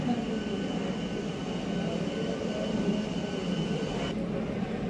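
Passenger train moving out along a station platform: a steady engine drone with a thin high whine. The high hiss drops away sharply about four seconds in.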